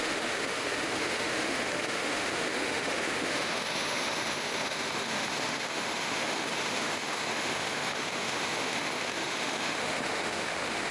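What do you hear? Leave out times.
Heavy rain pouring steadily onto a plastic tarp: a loud, dense, even hiss of drops.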